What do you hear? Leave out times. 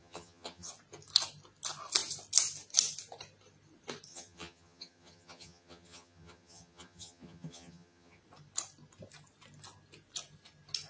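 Close-up eating sounds of a person eating curry, rice and raw salad by hand: wet chewing and lip smacks with irregular short clicks and crunchy bites of raw tomato and cucumber.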